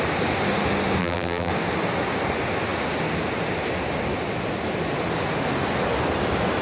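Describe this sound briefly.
Sea surf washing onto a sandy beach, a steady rushing noise, with wind buffeting the phone's microphone.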